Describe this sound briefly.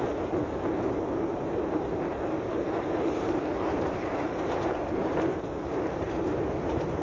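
Vehicle travelling along an unpaved dirt road, heard from on board.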